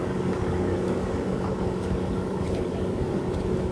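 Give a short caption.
Several jet skis running at speed on the water, a steady engine drone.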